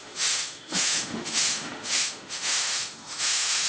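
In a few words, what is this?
broom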